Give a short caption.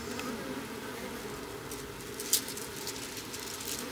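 A colony of Japanese honey bees humming steadily, the dense buzz of many wings from the clustered bees.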